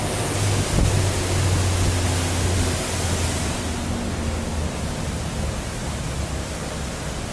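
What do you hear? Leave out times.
Twin 350 hp outboard engines running under way, with a loud rush of wind and wake water over a low engine drone.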